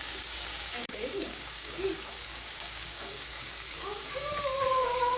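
Chicken pieces sizzling as they fry in oil and butter in a stainless steel pan, the braising water cooked off, with a few light clicks.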